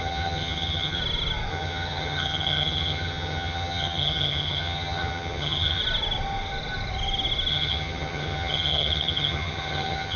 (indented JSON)
{
  "title": "Mission school guest house, Chikankata, Zambia - Chikankata school grounds at night",
  "date": "2018-09-04 21:40:00",
  "description": "listening out in to the night from the garden of the guest house; some festivities going on in the school grounds... we are spending just one night here as guests of Chiefteness Mwenda; it's a long journey out here; you can hardly make it back and forth in a day to Mazabuka...",
  "latitude": "-16.23",
  "longitude": "28.15",
  "altitude": "1253",
  "timezone": "Africa/Lusaka"
}